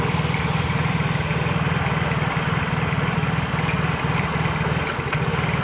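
Yamaha Mio J scooter's fuel-injected single-cylinder engine idling, the idle rising and falling. The mechanic puts the unsteady idle down to the idle speed control (ISC) not having been reset after the throttle body was cleaned.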